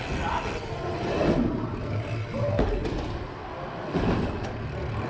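Mountain bike tyres rolling and rumbling over skate-park ramps, with wind buffeting a bike-mounted GoPro's microphone.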